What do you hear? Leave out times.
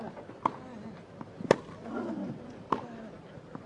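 A tennis rally on a grass court.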